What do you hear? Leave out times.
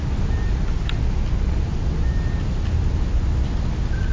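Steady low rumble of room noise in a large hall, with a couple of faint clicks and a few brief faint high beeps.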